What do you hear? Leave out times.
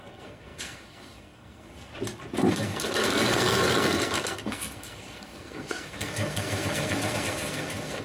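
Sewing machine stitching in two runs.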